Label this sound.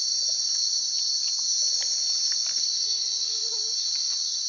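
insects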